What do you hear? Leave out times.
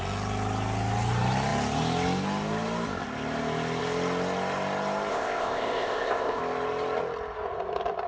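Porsche 718 Boxster/Cayman's turbocharged flat-four through an Fi Exhaust valved catback system.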